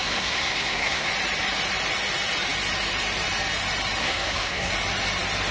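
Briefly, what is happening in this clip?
Sawmill band saw running steadily while sawing a teak log: a loud, dense, continuous machine noise.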